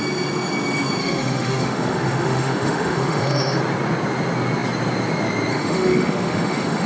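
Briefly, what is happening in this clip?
New Jersey Transit light rail train pulling in along the platform and slowing to a stop.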